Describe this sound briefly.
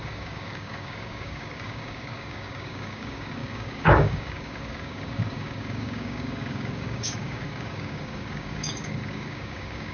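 Scattered light clinks and taps as pattern pieces are lifted out of a sand mold.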